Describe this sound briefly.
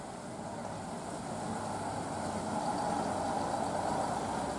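Diesel city buses running and manoeuvring over steady traffic noise.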